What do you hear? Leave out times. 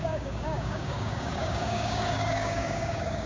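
Street traffic.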